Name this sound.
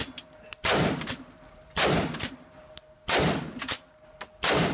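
rifle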